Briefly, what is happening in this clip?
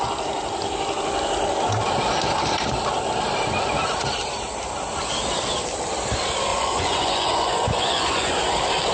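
Electric motors and geartrains of two RC rock crawlers, a GMADE GS02F Rubicon and a Twin Hammer clone, whining as they crawl over rock, swelling and easing with the throttle, with a few sharp clicks.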